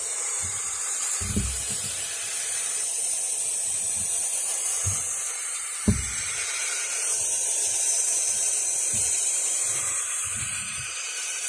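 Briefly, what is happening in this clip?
Barn owl chicks hissing continuously, the long breathy food-begging and warning hiss of young Tyto alba, with frequent dull low bumps throughout.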